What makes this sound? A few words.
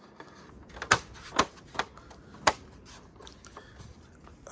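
phone mount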